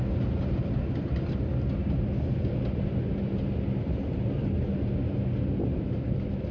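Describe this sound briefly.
Subway train running: a loud, even rumble under a low hum.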